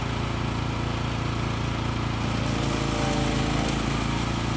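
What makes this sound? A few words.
wood chipper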